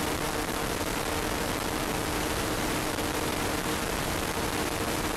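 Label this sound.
scooter engine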